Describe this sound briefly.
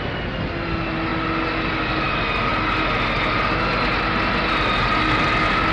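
Engine of a forestry machine with a hydraulic timber crane running steadily, with a whine that slowly rises and falls in pitch as it works.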